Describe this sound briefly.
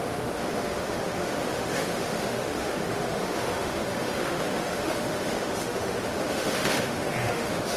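Steady rushing noise like wind on the microphone, with a few faint clicks and rustles.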